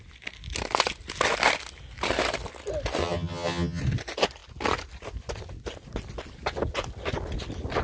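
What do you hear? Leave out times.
Footsteps crunching through snow.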